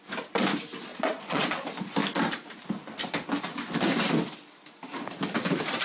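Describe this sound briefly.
English Springer Spaniel ripping and chewing a cardboard box, tearing and crunching sounds coming in irregular bursts with short pauses between them.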